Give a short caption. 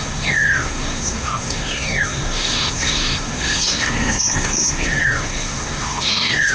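African wild dogs giving their high-pitched, bird-like twittering calls, the excited social chatter of a pack gathered together.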